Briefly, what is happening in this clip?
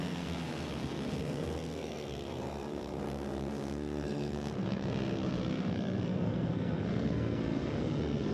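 A pack of flat-track racing motorcycles running at race pace around a dirt oval, several engines overlapping.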